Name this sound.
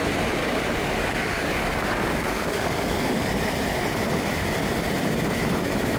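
surf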